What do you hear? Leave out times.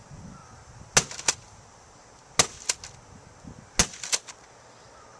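Spiked metal mace smashing an old Toshiba laptop.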